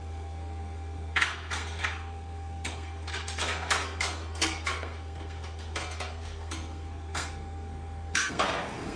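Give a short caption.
Factory machinery running with a steady low hum and scattered metal clanks and knocks.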